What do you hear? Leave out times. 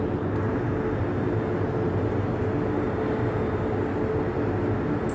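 Siemens M1 metro train pulling into an underground platform.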